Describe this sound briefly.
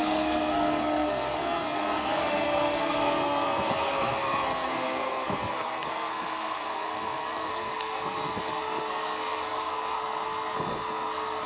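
PistenBully 600 snow groomer's diesel engine and tracks running.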